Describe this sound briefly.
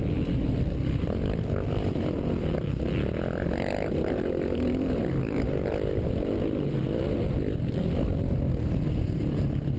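Dirt bike engine, heard close up from the rider's own bike, running loud and revving up and down as it is ridden hard around a motocross track, its pitch rising and falling with the throttle and gear changes.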